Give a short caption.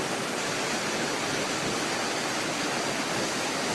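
Steady rush of a mountain stream cascading over rocks.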